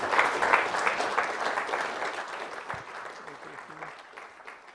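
Audience applauding, loudest at the start and dying away over about four seconds.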